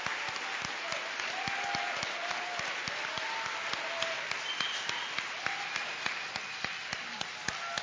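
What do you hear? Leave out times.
A large audience applauding, a dense patter of many hands clapping.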